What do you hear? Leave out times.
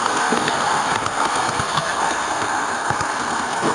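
Garden-scale model train running along its outdoor track, picked up close from a car in the train: a steady whirr of wheels and drive with scattered light clicks.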